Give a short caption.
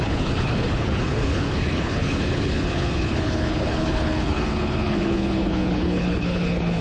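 Sport bike engine heard from onboard at speed.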